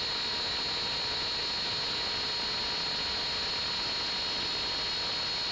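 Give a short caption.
Electric router running at high speed with its bit cutting a groove in wood.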